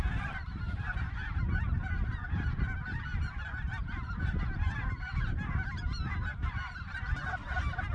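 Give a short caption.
Flocks of geese calling in flight.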